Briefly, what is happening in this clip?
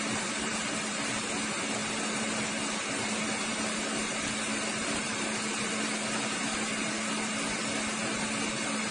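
Electric stand mixer running steadily at high speed, its wire whisk beating non-dairy whipped cream paste in a stainless steel bowl to build volume. A steady motor hum.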